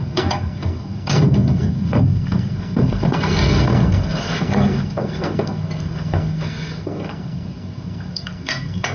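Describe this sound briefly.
Office sounds: typing on a computer keyboard in bursts.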